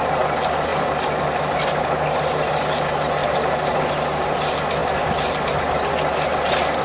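A vehicle engine idling: a steady low hum under an even hiss, with a few faint high chirps and light clicks over it.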